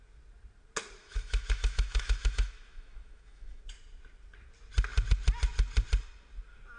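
Airsoft electric guns firing on full auto in rapid bursts of about ten shots a second: a long burst about a second in, another about five seconds in, and a short one near the end.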